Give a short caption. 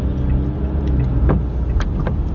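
Car cabin noise while driving.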